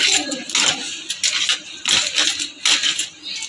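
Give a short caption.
Bangles on the wrists clinking and hands knocking on a marble counter while rolling maida dough into a rope by hand: a run of sharp, irregular clicks.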